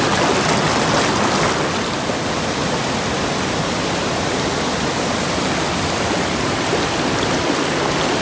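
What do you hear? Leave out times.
Mountain stream rushing over rocks.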